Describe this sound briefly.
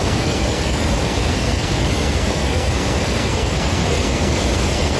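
A river in flood after heavy rain rushes over rocky rapids below a dam weir: a loud, steady rush of churning water.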